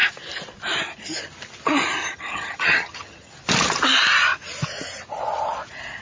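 A run of short, breathy gasps and puffs, about a dozen, with one sharp knock a little past the middle.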